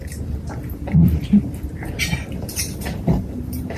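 Close-up eating sounds: chewing and mouth noises with scattered small clicks and taps of a fork on food and a plastic takeaway container, and one louder low thump about a second in.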